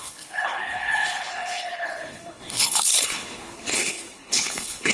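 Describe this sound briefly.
Several people biting into and chewing crisp slices of green mango, with repeated crunches.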